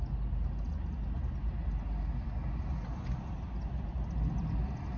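Steady low vehicle rumble heard inside a parked car's cabin, with a faint click about three seconds in.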